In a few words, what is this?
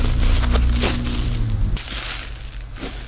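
slime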